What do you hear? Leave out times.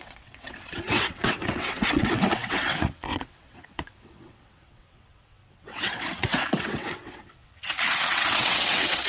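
Packing material being handled by hand as a box is unpacked: bubble wrap and tissue paper rustling and crinkling in uneven spurts with short pauses.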